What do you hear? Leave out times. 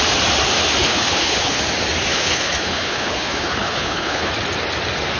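Water pouring over a low concrete weir on a mountain stream: a steady, loud rushing.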